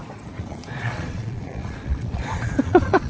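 Dogs playing on a muddy beach: soft footfalls and scuffling in the wet sand, then a dog barks about four times in quick succession near the end.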